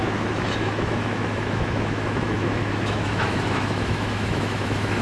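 An engine running steadily, a low even drone under a noisy mechanical haze.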